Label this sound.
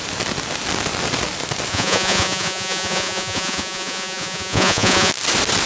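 crackling noise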